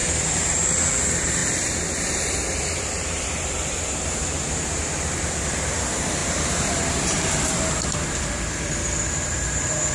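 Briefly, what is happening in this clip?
Heavily loaded sugar-cane trucks' diesel engines labouring slowly up a steep grade, a steady low drone with a wavering whine; the heavy load keeps them from going fast.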